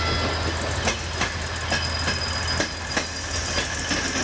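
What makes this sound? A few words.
diesel train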